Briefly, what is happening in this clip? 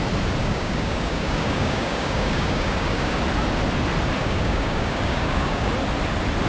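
White water of a mountain stream rushing over boulders below the falls, a loud, steady, even rush of water.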